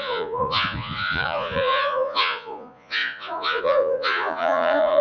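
Husky puppy howling in long, wavering howls, with a man howling along with it; a short break about two and a half seconds in, then the howling starts again.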